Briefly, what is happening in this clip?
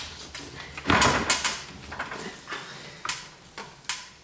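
Plastic knocks, clatter and rustling as a grow light is fitted onto the top of a plastic aeroponic tower garden and its cord handled.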